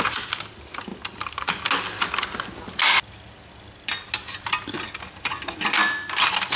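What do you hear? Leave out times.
Irregular clicks, taps and light rattles of hands fitting a circuit board and its sheet-metal shield plate into a Brother HL-1110 laser printer's frame.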